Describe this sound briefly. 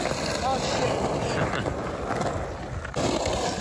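Skateboard wheels rolling on a concrete skatepark bowl, with a few sharp knocks of the board.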